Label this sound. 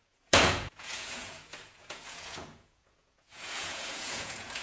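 wooden suitcase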